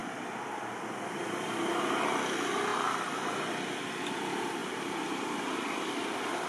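Distant engine drone, steady, swelling for a couple of seconds about one and a half seconds in.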